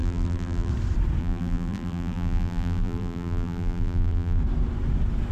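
Wind buffeting the microphone: a gusty low rumble.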